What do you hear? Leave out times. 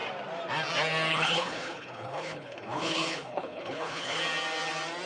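Several 1:5-scale RC race cars' small engines revving up and down, their whines overlapping and rising and falling as the cars brake and accelerate around the circuit.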